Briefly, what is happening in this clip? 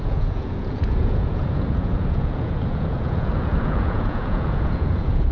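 Steady rumble of city street traffic, with wind buffeting the microphone.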